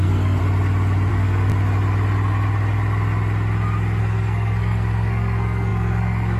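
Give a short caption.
2001 Dodge Ram 1500's 318 Magnum (5.2 L) V8 pulling hard under heavy throttle, heard from inside the cab, being run hard to blow out carbon deposits.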